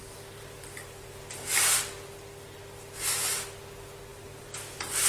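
Egg-white, flour and almond biscuit mixture being folded by hand in a glass bowl: three brief soft swishing strokes, about a second and a half to two seconds apart.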